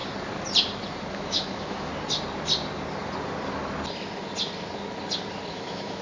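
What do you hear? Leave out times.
Eurasian tree sparrow chirping: nine short, high chirps, each dropping quickly in pitch, at uneven intervals over a steady low background hiss.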